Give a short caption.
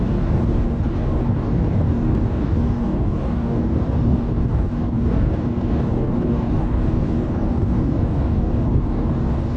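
Sea-Doo personal watercraft running at a steady speed: a constant engine and jet-pump drone that holds one pitch throughout, with wind rumbling on the microphone.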